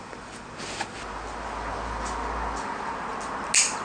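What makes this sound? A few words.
nail clipper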